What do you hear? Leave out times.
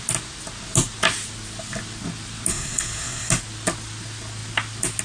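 Small neodymium magnet spheres clicking sharply together at irregular intervals, about a dozen times, as rings of them are pinched into squares and set down.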